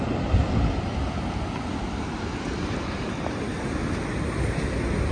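Surf washing and breaking on a rocky shore in a steady rush, with wind rumbling on the microphone.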